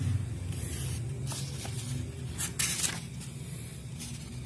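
Paper and plastic packaging being handled: a few short rustles as the instruction manual is folded and set down over a clear plastic bag of cables, over a low steady hum.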